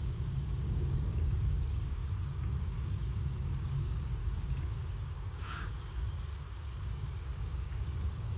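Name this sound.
insects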